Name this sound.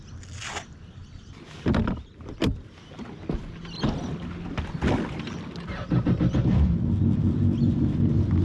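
jet ski engine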